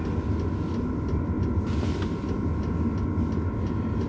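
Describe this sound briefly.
A portable diesel air heater running.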